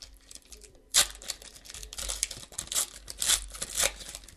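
Foil trading-card pack being torn open by hand: one sharp rip about a second in, then the wrapper crinkling as it is peeled back from the cards.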